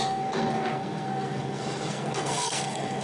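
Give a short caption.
Metal pizza peels clinking and scraping against the stone floor and metal frame of an electric pizza oven, with knocks from its glass door being shut and opened again.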